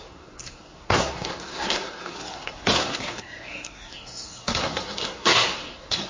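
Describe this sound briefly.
BMX bikes hitting concrete on street riding: many sharp thuds and clacks from landings and impacts, spaced irregularly, over low background noise.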